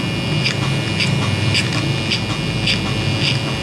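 Electric hair clippers buzzing steadily against the nape while tapering a fade, with a short crisp sound repeating about twice a second as the blade is worked up through the hair.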